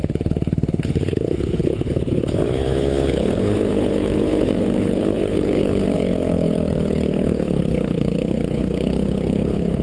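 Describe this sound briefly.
Dirt bike engine heard from on board the moving bike, pulling away and running down a gravel road. Its pitch climbs as it gets going.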